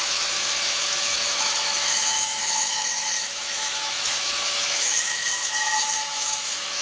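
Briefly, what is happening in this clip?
Angle grinder running at full speed with its disc grinding on a steel plate: a steady, harsh hiss over a constant motor whine.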